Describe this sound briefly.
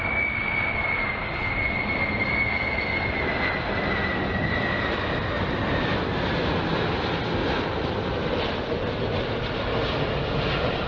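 Boeing 747 (the US Air Force VC-25, Air Force One) on landing approach with gear down.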